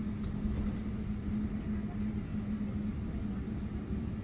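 Cabin noise of a Boeing 777 taxiing: the engines' steady low rumble with a constant hum.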